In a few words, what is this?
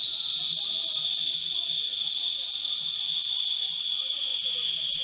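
ultrasonic cleaner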